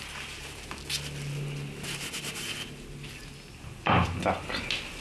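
Hard objects being handled at a workbench: faint rubbing and scraping, then one sharp knock about three and a half seconds in, followed by a few lighter clicks.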